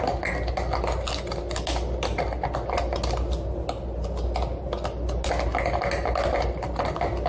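A metal spoon stirring chia seeds into almond milk in a small glass jar, clinking rapidly against the glass, with a lull about three and a half seconds in.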